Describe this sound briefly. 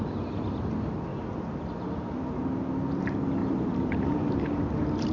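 Canoe being paddled on calm water: water swishing and dripping off wooden paddles over a steady low rumble.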